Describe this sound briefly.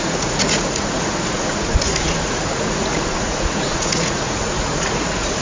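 A spoon stirring inside a small plastic cup of water, making a string of light, irregular clicks and taps against the cup.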